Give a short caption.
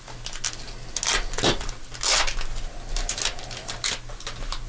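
Wrapper of a Panini Flux basketball card pack being torn open and crinkled as the cards are pulled out.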